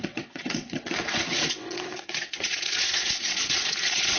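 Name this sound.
foil wrapper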